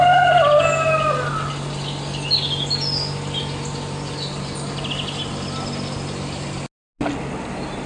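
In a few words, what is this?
rooster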